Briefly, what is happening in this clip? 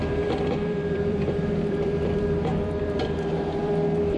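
Compact diesel earthmoving machine running steadily at work: a low engine drone with a steady high whine over it, and a few short knocks.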